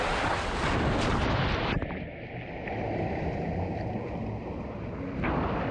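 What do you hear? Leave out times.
Loud rushing water and rider sliding through an enclosed water-slide tube, a WhiteWater West drop slide.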